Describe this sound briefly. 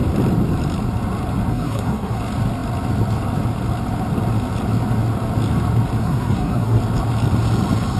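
Low, steady rumble of wind and road noise on a bicycle's handlebar-mounted GoPro riding through city traffic.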